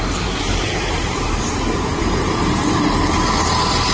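Transport for Wales diesel multiple unit moving slowly along the platform: a steady low diesel engine drone with wheel-on-rail noise, growing a little louder near the end.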